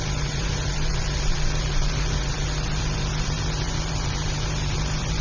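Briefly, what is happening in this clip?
Steady electrical hum and hiss with no other sound, typical of the noise on an old film soundtrack transfer.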